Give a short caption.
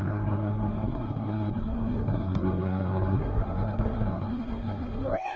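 Yamaha MT-07 parallel-twin engine under a helmet-mounted mic, accelerating through the gears.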